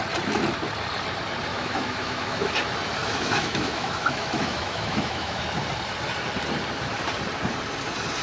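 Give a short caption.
Diesel engine of heavy earthmoving machinery running steadily, with frequent short clanks and knocks over it.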